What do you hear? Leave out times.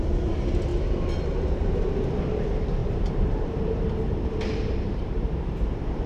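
City street traffic: a steady rumble of engines.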